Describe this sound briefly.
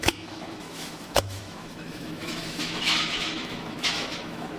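Kitchen knife cutting raw pork on a cutting board.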